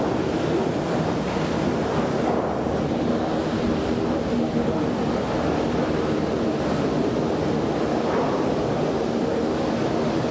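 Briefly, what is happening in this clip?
Steady machinery noise of a log-handling yard with its overhead log crane and drum debarker running: a constant rush with a low hum and no distinct knocks.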